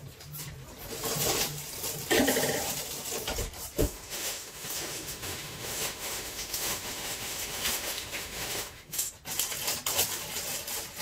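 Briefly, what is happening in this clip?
Rummaging through supplies: rustling with many small hard objects knocking and clattering.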